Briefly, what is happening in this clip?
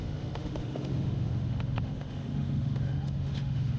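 Boat's outboard motor running at a steady speed, with scattered sharp clicks and taps from handling the camera mount.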